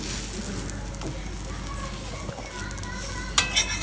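A stuffed wheat paratha sizzling in butter on a cast iron tawa as a steel spatula presses it. Near the end come a few sharp clicks and knocks as the spatula strikes and scrapes the pan, turning the paratha.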